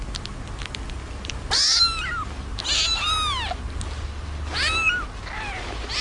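Newborn kittens mewing while nursing: a series of high, thin mews, each rising then falling in pitch, starting about one and a half seconds in.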